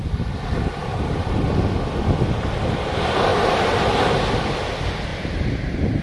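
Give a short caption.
Small waves breaking and washing up a sandy beach.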